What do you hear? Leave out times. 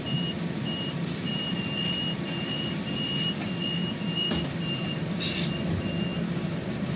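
Cabin sound of a Scania Citywide 12 LF city bus with a CNG engine under way.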